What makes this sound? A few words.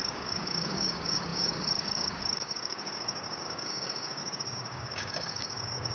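insect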